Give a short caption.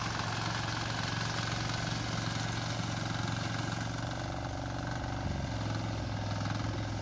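Small engine of a walk-behind wheat reaper running steadily as the machine cuts standing wheat.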